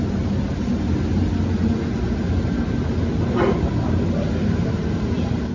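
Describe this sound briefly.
Walk-through disinfection booth's fan and sprayer running with a steady hum.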